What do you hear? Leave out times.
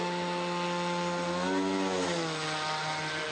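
RC airboat's NTM PropDrive 50-60 brushless outrunner motor spinning an APC 7x8 air propeller, a steady buzzing whine held back to about half throttle because the spinner is out of balance.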